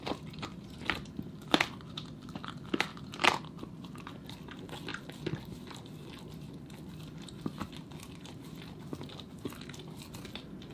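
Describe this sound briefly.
Corgi gnawing on a raw bone: wet chewing broken by sharp crunches and cracks of teeth on bone.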